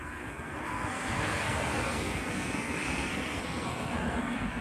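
A vehicle passing by: a smooth rush of noise that swells over about two seconds, then slowly fades away.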